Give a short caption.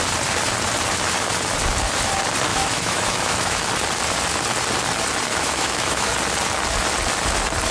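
Steady, even rainfall.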